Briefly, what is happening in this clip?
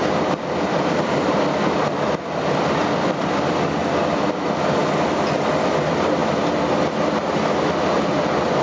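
Liebherr R 944 C crawler excavator working in demolition rubble: its diesel engine and hydraulics run loud and steady, with metallic clanking and occasional knocks from the bucket in the debris.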